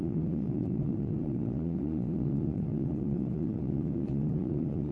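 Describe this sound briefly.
Steady, deep cabin noise of a Ryanair Boeing 737 in flight, heard from inside the cabin by the wing: an even rush of jet engines and airflow that does not change.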